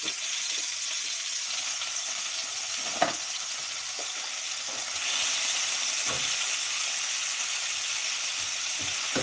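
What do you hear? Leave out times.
Chopped garlic sizzling in hot oil in a frying pan, stirred with a wooden spatula, with occasional knocks of the spatula against the pan.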